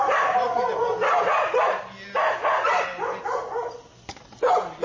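Dogs barking in kennel runs, in quick runs of calls, with short breaks about two seconds in and again about four seconds in.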